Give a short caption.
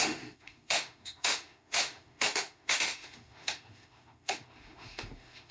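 Plastic toy lightsabers clacking together in a duel.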